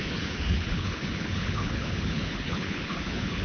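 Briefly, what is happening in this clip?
Steady low rumble and hiss of wind on the microphone.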